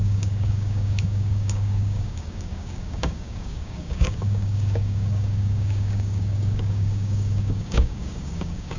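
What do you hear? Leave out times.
Scattered light clicks and taps from a laptop LCD panel and its plastic screen bezel being handled.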